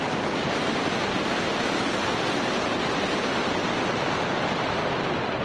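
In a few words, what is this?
rushing noise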